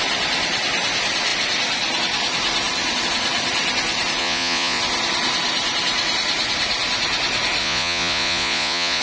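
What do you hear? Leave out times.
Band sawmill's engine running steadily while the saw is not cutting, an even continuous noise with a faint steady whine.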